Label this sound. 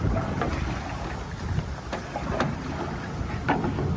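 engine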